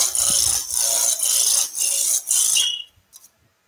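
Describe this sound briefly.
Roughing gouge cutting a spinning wooden spindle blank on a lathe running at about 2,000 rpm.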